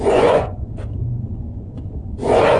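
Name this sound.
pencil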